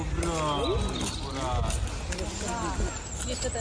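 People talking at a distance in the background, with a few short knocks scattered through.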